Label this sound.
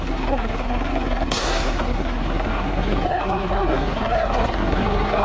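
engine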